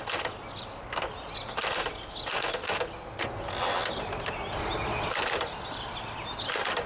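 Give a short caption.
1953 Smith Corona Sterling manual typewriter being typed on: irregular sharp strikes of the typebars on the platen, key after key.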